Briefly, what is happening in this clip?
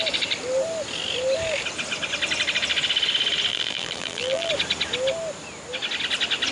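Begging calls of a fledgling bird: rapid buzzy trills in three bouts.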